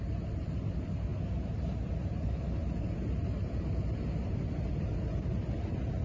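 Steady low rumble with no distinct events: wind buffeting the microphone.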